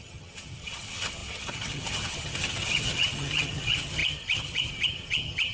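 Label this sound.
bird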